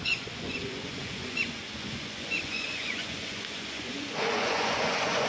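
Steady rain hiss with a bird calling three times; the rain noise grows louder near the end.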